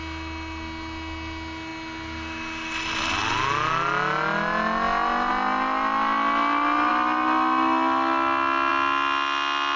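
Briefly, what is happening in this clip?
Homemade miniature Thunderbolt-style siren with a 4-5 port rotor, supercharged by an air-mattress blower.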